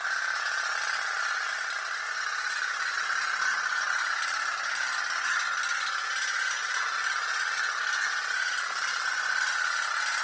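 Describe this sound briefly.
Toy pop-pop steam boat running under candle heat: its boiler diaphragm flexes rapidly, a steady fast rattle.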